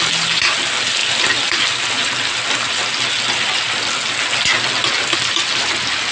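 Onion, garlic and tomato sizzling in hot oil in a metal wok while a spatula stirs them, with a few sharp clicks of the spatula against the pan.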